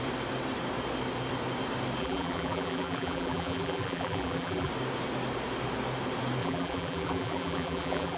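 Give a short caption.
Taiwan Railways electric multiple unit standing at the platform with its onboard equipment running: a steady hum and rush of its air conditioning and auxiliary machinery.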